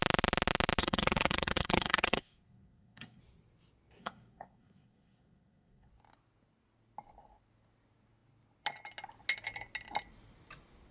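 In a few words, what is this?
spark gap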